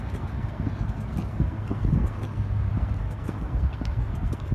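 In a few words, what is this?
footsteps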